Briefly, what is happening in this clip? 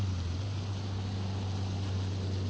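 A low engine drone runs steadily.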